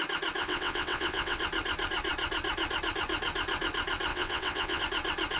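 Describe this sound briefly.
Kubota diesel generator engine cranking on its electric starter with a rapid, even beat. It is cold with dead glow plugs and does not catch.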